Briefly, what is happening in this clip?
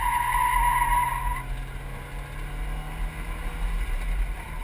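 Mazda MX-5 Miata's four-cylinder engine pulling hard through an autocross run, its pitch climbing and dropping with each gear and throttle change.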